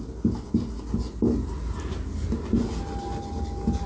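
Pen writing on a board or page: quiet scratching strokes and soft taps, with a faint steady tone coming in near the end.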